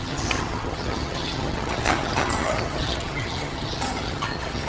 Buzludzha, Bulgaria, inside hall - Buzludzha, Bulgaria, large hall 4
Part four of the concert of remnants of the house of communism
15 July 2019, 12:36